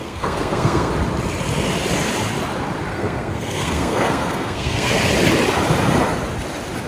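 Small lake waves washing in and out on a stony beach, swelling twice, with wind buffeting the microphone. A couple of light clicks near the end.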